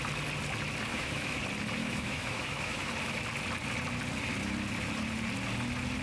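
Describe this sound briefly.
Steady roadside noise: engines running, under a continuous sizzling hiss of hot oil deep-frying food.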